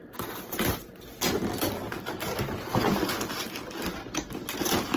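A Playmobil Mystery Machine toy box being opened and its contents handled: irregular scrapes, knocks and rustles of cardboard and loose plastic.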